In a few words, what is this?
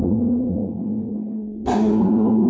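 gong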